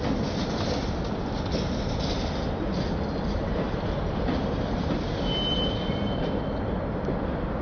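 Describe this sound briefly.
Freight train cars rolling steadily along the track.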